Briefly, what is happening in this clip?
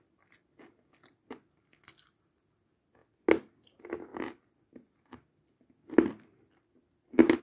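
Chalk coated with clay paste being bitten and chewed close to the microphone.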